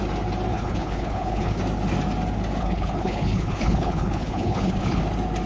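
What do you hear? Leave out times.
Tractor diesel engine running steadily under load, driving a tractor-mounted reaper whose mechanical clatter mixes with the engine as it cuts through standing wheat.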